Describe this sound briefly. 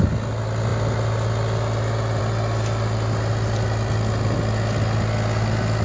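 HMT farm tractor's diesel engine working under the heavy load of a piled sugarcane trailer. It runs steadily for most of the time.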